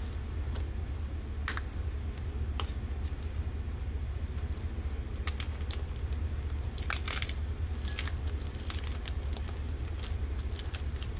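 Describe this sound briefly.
A boiled, dyed block of gym chalk being crumbled and crushed between the fingers: scattered soft crunches and crackles, with a handful of louder sharp snaps as chunks break, over a steady low hum.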